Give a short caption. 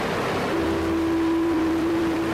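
Loud, steady rushing of fast river water, with sustained low droning notes laid over it. The notes shift a few times.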